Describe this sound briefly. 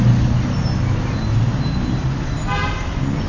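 Busy city road traffic: a steady low rumble of engines and tyres.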